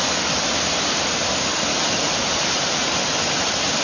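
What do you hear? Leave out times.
Waterfall cascading over boulders: a steady, unbroken rush of white water, even from low to high pitch.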